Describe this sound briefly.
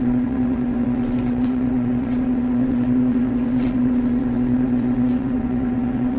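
Cabin drone of a GO Transit bus under way: a loud, steady low hum from the engine and drivetrain.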